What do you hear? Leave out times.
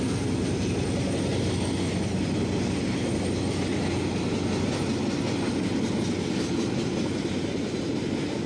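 Diesel-hauled freight train approaching and growing louder.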